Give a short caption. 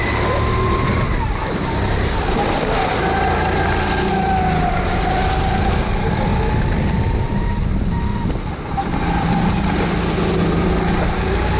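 Go-kart running at speed around a track, heard from on board: its motor pitch rises and falls through the turns over a loud, steady low rumble of wind and tyre noise.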